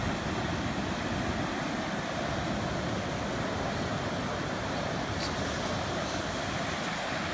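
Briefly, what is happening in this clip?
Ocean surf breaking and washing up the beach: a steady, unbroken rushing noise.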